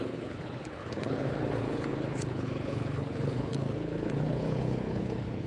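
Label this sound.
vehicle engine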